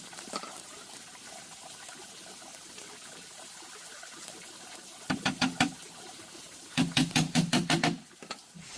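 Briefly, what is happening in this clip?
Hammer driving nails into wooden boards.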